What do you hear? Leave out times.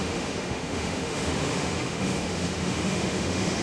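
A steady low rumble of background noise.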